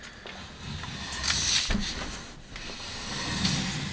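A Philips CD304 CD player being handled, turned over and set down flat on a workbench: its casing slides and scrapes across the desk, with a short knock about two seconds in and a low bumping near the end as it settles.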